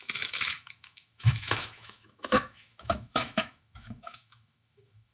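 Packaging being handled: a plastic bag holding a cable crinkling and a cardboard box being opened, in short irregular rustles with a soft bump about one and a half seconds in.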